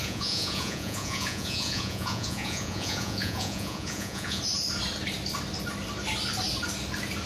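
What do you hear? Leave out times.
Water dripping and trickling in many small irregular drops over a steady low hum.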